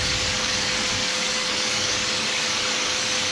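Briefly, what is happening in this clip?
A steady rushing machine noise, like a fan or blower running, with a constant faint hum; it does not change at all over the whole stretch.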